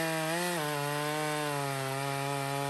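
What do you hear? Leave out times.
Gasoline chainsaw cutting through a large log.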